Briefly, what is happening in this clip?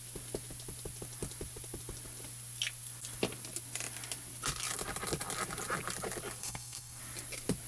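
Many light, quick taps and clicks of a small mini ink cube being dabbed onto clear stamps.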